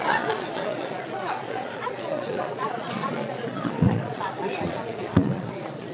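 Audience chatter in a hall, many voices talking at once, with two short low thumps about four and five and a half seconds in.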